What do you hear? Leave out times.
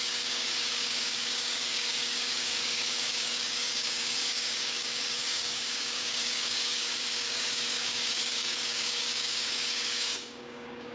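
Gravity-feed paint spray gun hissing as a light first coat goes onto a plastic bumper cover.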